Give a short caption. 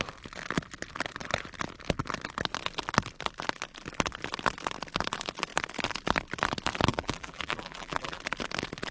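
Rain pattering on the taut eVent fabric of a Rab Ridge Raider hooped bivy, heard from inside as a dense run of sharp, irregular ticks.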